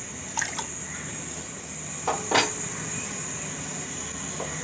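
A pot of water boiling with basmati rice just poured in, a steady bubbling hiss. A few light knocks against the pot, the loudest about two seconds in, and a brief high-pitched tone near the end.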